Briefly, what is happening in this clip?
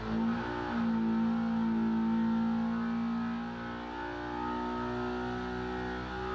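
Stock 2019 Polaris RS1 engine, a ProStar 1000 parallel twin, running hard under load on an engine dyno during a power pull, its revs climbing slowly from about 6,000 to over 7,000 rpm.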